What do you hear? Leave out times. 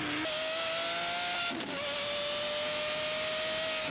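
Lamborghini Aventador SVJ Roadster's V12 with a custom straight-piped exhaust at full throttle, its high-pitched note climbing through the gears with a sharp break at each upshift, several shifts in a row. Later the pitch falls steadily as the car eases off.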